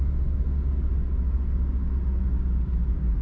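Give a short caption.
Street traffic: cars passing over a steady low rumble.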